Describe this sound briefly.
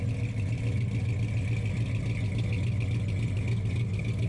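Buick Electra 225's V8 engine idling steadily.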